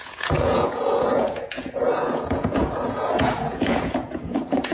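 Black plastic electric kettle being handled, with irregular plastic knocks and clicks as it is lifted and moved about.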